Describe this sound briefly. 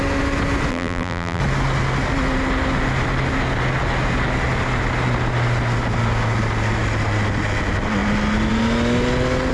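Yamaha XSR900's three-cylinder engine under way, heard through heavy wind rush on the microphone.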